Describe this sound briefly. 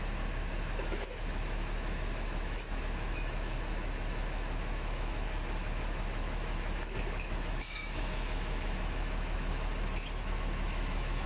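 Bus diesel engine idling steadily with a constant deep hum.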